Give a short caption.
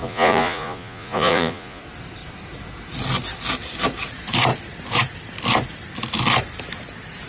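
Kitchen knife chopping fresh dill and green onions on a wooden cutting board.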